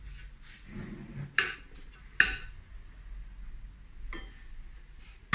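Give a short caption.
Thermomix spatula scraping icing sugar out of the stainless-steel mixing bowl in quick repeated strokes, with a few sharp knocks as the bowl is tipped and tapped to empty it.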